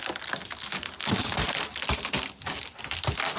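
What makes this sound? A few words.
foil balloon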